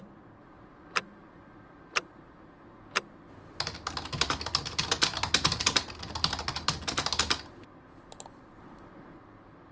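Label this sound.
keyboard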